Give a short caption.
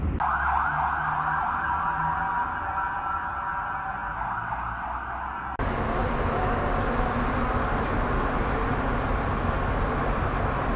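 Subway train car in motion.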